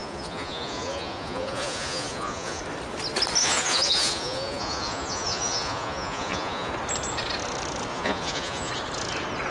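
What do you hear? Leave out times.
Woodland birds chirping and calling over quiet outdoor ambience.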